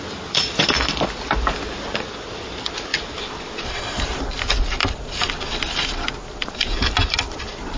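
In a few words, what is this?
hand saw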